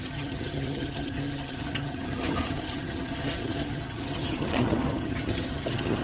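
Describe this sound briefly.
Folded roti frying on an electric griddle with a low sizzle, while hands in plastic gloves press and turn the pieces.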